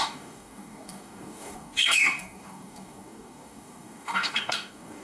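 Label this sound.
budgie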